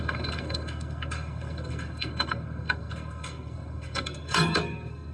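Wood-Mizer LT15 Wide sawmill head being lowered by its hand crank: a run of light metallic clicks and ticks from the height mechanism. A louder metal clank with a brief ringing tone comes about three-quarters of the way through.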